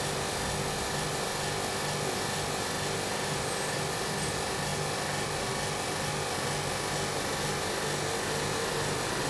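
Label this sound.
engine hum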